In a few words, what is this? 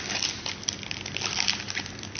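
foil wrapper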